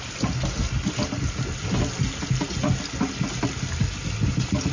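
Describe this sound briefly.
Kitchen sink tap running while hands are rinsed under the stream, the water splashing irregularly.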